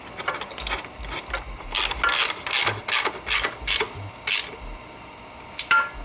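Ratchet wrench with a socket extension clicking in a run of sharp ticks, about three to four a second, as the nut on the engine-guard bolt is run down. One louder metallic clack comes about five and a half seconds in.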